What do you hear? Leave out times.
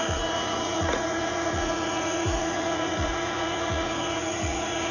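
Cusimax CMFS-200 electric food slicer running while slicing brisket.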